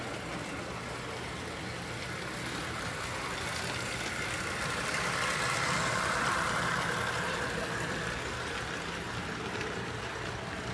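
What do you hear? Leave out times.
Model diesel locomotives and freight cars rolling along layout track.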